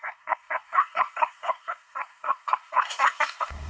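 Guinea pig wheeking: a run of short, rising squeals, about four a second.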